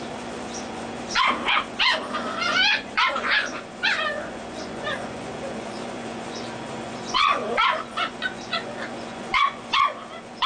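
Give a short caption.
Dachshund puppies yapping and barking in high-pitched flurries while play-fighting, with short pauses between the flurries. A steady low hum runs underneath.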